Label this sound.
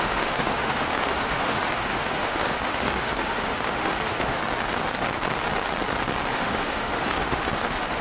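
rain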